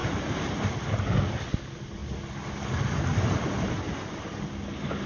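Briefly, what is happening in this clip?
Small waves breaking and washing up onto a sandy beach, with wind buffeting the microphone in low gusts.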